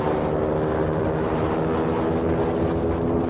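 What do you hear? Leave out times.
Pitbike's single-cylinder four-stroke engine running hard at high revs.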